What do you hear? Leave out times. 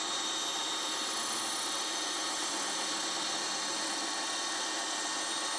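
CNC milling machine spindle running a single-lip carbide cutter, milling a radius into a small carbon-steel part. It is a steady, many-toned machine whine that starts suddenly.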